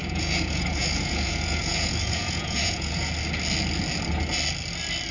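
Sportfishing boat's engines running with a steady low rumble, with water rushing and splashing past the hull.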